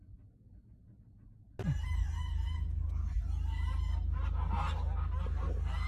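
Loud, high farmyard animal cries start suddenly about two seconds in, over a steady low hum. Before that it is nearly quiet.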